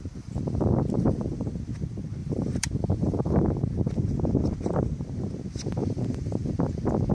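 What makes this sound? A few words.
rifle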